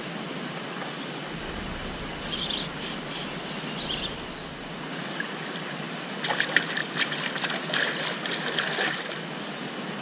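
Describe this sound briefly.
Shallow river flowing: a steady soft hiss of water.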